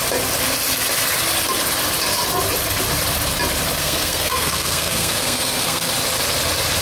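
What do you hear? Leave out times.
Whole sarputi (olive barb) fish frying in oil and spiced gravy in a pan, with a steady sizzle. A metal spatula scrapes and taps against the pan now and then as the fish are moved.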